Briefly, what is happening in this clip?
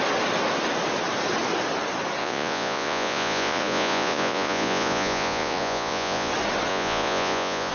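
Ocean surf.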